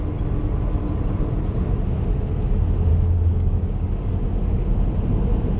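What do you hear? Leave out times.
Steady in-cab drone of a 2015 Kenworth T680 semi truck's diesel engine and tyre noise at highway speed.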